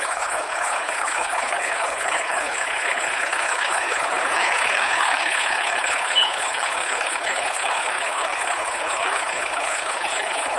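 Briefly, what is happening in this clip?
Distant freight train hauled by EMD SD45-2 diesel locomotives running past: a steady, even drone.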